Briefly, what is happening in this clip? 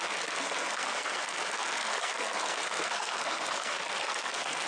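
Creek flowing: a gentle, steady rush of water with no pauses or changes in level.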